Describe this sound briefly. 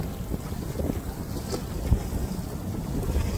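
Speedboat outboard motor running under tow load, with wind buffeting the microphone and the wake rushing.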